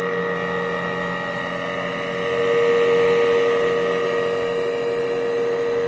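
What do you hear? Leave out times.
Exhaust blower with a 3D-printed impeller, driven by a microwave vent-fan motor, running steadily.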